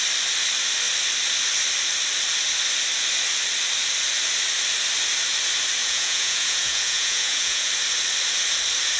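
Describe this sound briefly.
Narrow-gauge steam tank locomotive hissing loudly and steadily with escaping steam.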